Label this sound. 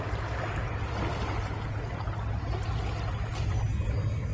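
waves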